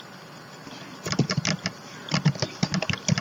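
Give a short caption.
Typing on a computer keyboard.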